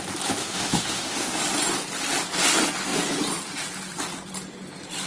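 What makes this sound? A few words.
packaging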